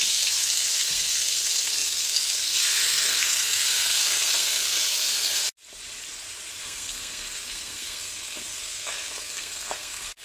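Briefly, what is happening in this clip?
Thin lamb slices sizzling in hot vegetable oil in a steel wok while being turned with a wooden spatula.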